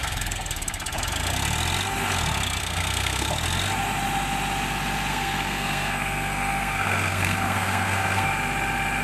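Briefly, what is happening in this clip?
Farmtrac tractor's diesel engine running under load as it pulls a loaded sand trolley through river water.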